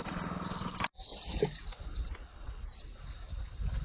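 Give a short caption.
Night insects chirping steadily in a high, pulsing chorus.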